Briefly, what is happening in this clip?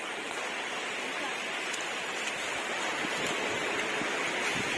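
Sea surf washing onto a sandy beach: a steady rush of breaking waves.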